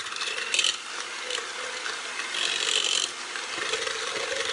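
Electric hand mixer running steadily with a constant motor hum, its beaters whisking egg yolks and sugar and rubbing against a plastic mixing bowl.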